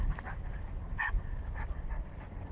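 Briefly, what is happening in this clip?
Puppies at play.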